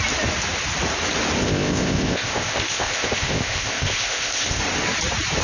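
Hurricane Ian's wind and heavy rain: gusts buffet the microphone with a heavy, uneven low rumble over a steady hiss of rain.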